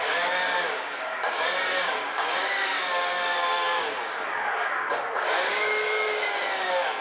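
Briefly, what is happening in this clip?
70 mm ten-bladed electric ducted fan on a 2600 kV brushless motor, throttled up on the ground as a whine with many overtones.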